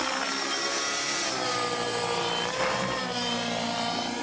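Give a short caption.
Align T-Rex 700 radio-controlled helicopter flying aerobatics: a continuous motor-and-rotor whine that dips and rises in pitch again and again as the helicopter is thrown through manoeuvres.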